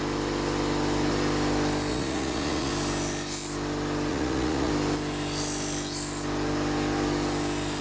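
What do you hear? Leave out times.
Bench grinder running with a pocket-knife blade held against its wheel: a steady motor hum under a hiss from the wheel on the steel.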